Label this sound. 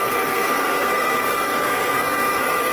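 metal lathe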